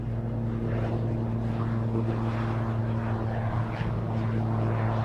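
Pilatus PC-12/45's single turboprop engine running as the aircraft moves along the runway: a steady low propeller drone with a rougher noise over it.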